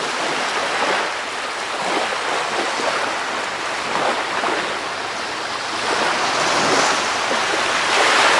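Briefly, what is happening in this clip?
Ocean waves washing in surf.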